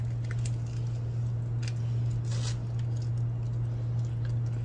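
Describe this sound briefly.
Raw round scad (galunggong) being gutted by hand: soft wet squishes and small crunches as fingers tear at the gills and belly, with a few sharp clicks, over a steady low hum.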